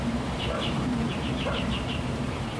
Fishing village, In the dike above, Dog barking, Bird calls, Rainy days
Zoom H2n MS+XY
Linyuan District, 港嘴堤防201號, 22 November 2016, 11:54